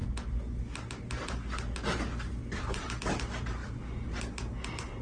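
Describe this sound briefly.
Soft button clicks from a TV remote control, pressed in an irregular quick series to scroll through a menu, over a low steady room hum.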